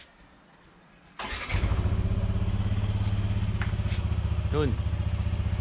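Yamaha NMAX 155 scooter's single-cylinder four-stroke engine started on the electric starter about a second in, then idling steadily.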